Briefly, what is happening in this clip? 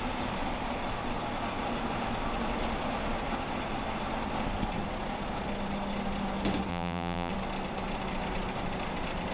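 Airbus Helicopters H135 (EC135) air ambulance on the ground with its main rotor turning, its twin turboshaft engines running at idle: a steady turbine whine over the rush of the rotor and the Fenestron tail fan.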